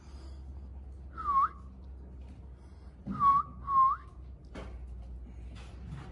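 Three short whistled notes, each dipping and then rising in pitch, the first alone and the last two in quick succession.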